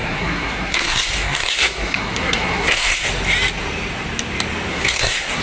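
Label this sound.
power driver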